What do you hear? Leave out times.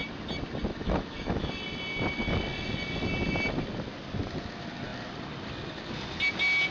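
A convoy of two-stroke Simson mopeds running along the road, with engine and wind noise throughout. Horns beep repeatedly over it.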